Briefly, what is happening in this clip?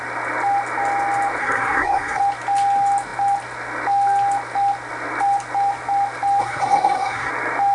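Slow Morse code (CW) from an experimental HF propagation-test beacon, heard through a shortwave receiver as a single mid-pitched tone keyed on and off at about 9 words per minute over band static.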